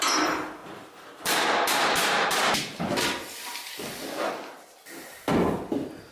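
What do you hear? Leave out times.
Wall framing with rough-sawn 2x3 studs: boards sliding and knocking against each other and the bench.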